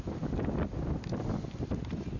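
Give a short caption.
Gusty wind on the microphone: a low rushing noise that rises and falls in gusts, with a few faint clicks.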